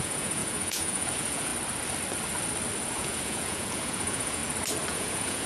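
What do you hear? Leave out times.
Tropical forest ambience: a steady high-pitched insect drone over an even hiss, with a few short low calls in twos and threes and several sharp clicks.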